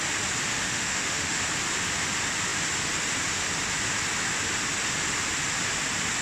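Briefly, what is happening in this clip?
Waterfall cascading down a steep bed of boulders: a steady, even rush of water with no break or change.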